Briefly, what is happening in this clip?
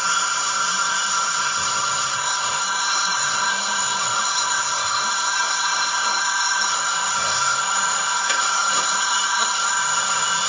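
Electric heat gun running steadily, its fan motor giving a constant whine over the rush of hot air as it heats the edge of a motorcycle headlight lens to soften the sealant.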